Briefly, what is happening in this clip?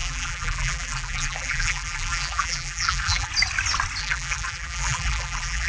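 Small woodland brook trickling and splashing over a low step among tree roots, a steady water sound.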